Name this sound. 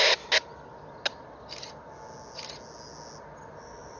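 birds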